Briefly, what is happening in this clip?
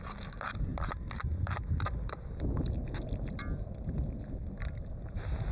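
Outdoor cooking at a steel wok over a wood fire.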